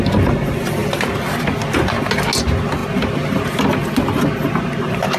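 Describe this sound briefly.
Irregular clicks and light knocks of electrical plugs and cords being handled and plugged into a wall outlet and a router speed control box.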